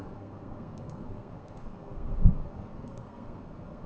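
Computer mouse clicking three times, each click a quick pair of ticks, with a single low thump about halfway through over a faint steady hum.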